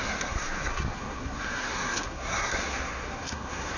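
Backing paper being peeled off a vinyl sticker: soft rustling and crackling in a few short spells, with a few faint clicks, over a steady low rumble.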